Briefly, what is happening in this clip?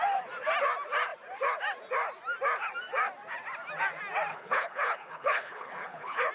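Many harnessed sled dogs barking and yipping at once, a dense, unbroken chorus of overlapping high yelps and whines: the excited clamour of sled dogs waiting to run.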